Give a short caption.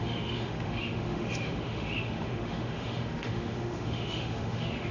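A 302 cubic inch (5.0 L) small-block Ford V8 idling steadily, with birds chirping over it again and again.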